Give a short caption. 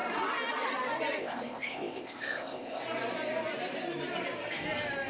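Many voices talking over one another at once: loud, continuous crowd chatter with no single clear speaker.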